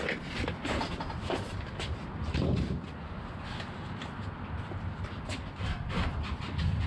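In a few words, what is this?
power screwdriver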